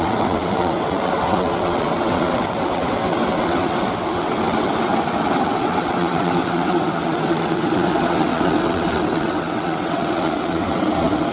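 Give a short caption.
Diesel engine of a loaded dump truck labouring uphill.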